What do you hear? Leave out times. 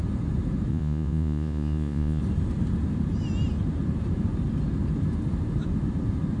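Steady cabin noise of an Airbus A320-family jet climbing after takeoff: an even, low rumble of engines and airflow heard inside the cabin over the wing.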